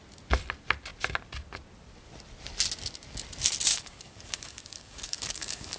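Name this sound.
desk object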